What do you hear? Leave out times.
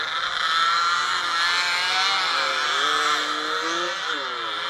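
Small two-stroke off-road motorcycle engines racing, heard from on board one of the bikes. The pitch rises and falls repeatedly as the throttle opens and closes and the riders shift gear.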